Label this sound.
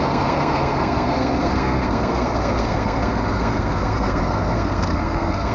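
dirt bike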